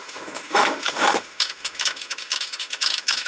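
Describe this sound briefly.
Hands working inside a desktop PC case around the CPU cooler.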